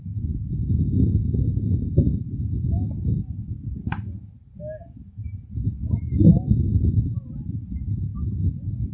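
A baseball bat hitting tossed balls in batting practice: two sharp cracks about five seconds apart, the second ringing briefly. A steady low rumble runs underneath.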